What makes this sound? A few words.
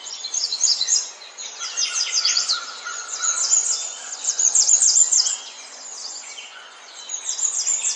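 bird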